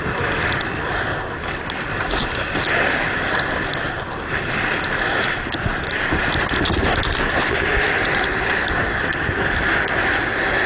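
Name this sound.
water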